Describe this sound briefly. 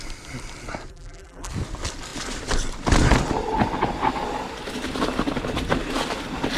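Mountain bike riding down a loose dirt trail.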